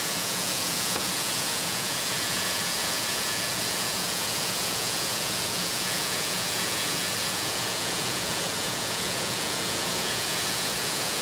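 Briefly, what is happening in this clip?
A 6FT-PD1 combined maize grits milling machine running with a loud, steady mechanical noise while corn grits pour from its outlet chute.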